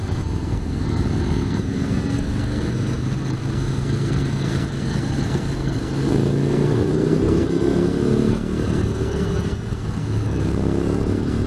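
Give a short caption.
Motorcycle engine heard from on board while riding, pulling up through the revs several times with brief drops in between, as on gear changes or rolling off the throttle.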